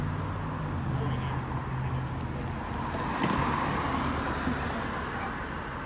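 Road traffic on a city street: an engine hums steadily close by for the first half, then a vehicle passes, its road noise swelling about three seconds in and fading off.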